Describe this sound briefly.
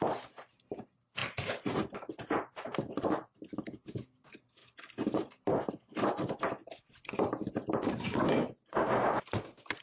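Small metal parts of an antique belt lacer being handled with a screwdriver on a wooden bench: scattered clinks and knocks.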